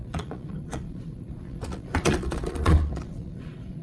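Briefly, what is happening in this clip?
An illy capsule coffee machine being worked: a few light clicks and taps as it is handled and its button pressed.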